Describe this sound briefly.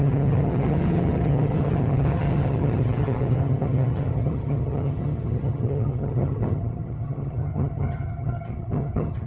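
Shin-Keisei electric train running on the track, heard from inside the cab.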